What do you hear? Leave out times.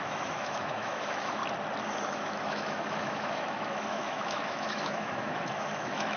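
Motorboat engine running steadily with a constant hum, over the rush of water and wind.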